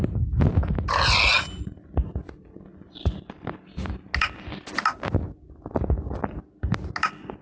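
Hand woodworking sounds: a string of light knocks and taps, with a short rasping scrape about a second in and a few sharper ringing taps later on.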